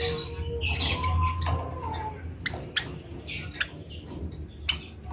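Caged Java sparrows giving short, sharp chirps and clicks at irregular intervals.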